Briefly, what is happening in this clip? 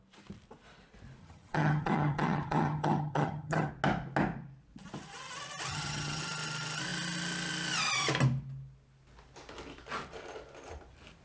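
A cordless impact driver runs in bursts, driving screws into wooden floor blocking between joists.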